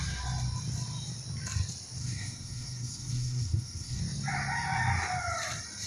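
A rooster crowing once, a call of about a second and a half with a falling end, about two thirds of the way through, over a low steady hum.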